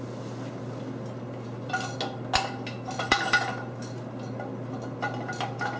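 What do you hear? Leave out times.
Square metal rail tubes of an adjustable mobile base being slid into their brackets, clanking and clinking in three bursts of sharp metallic knocks with a brief ring.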